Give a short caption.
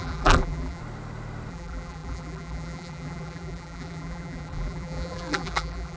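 Vehicle engine idling with a steady low hum.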